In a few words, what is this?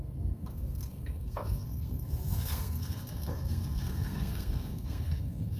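pouring water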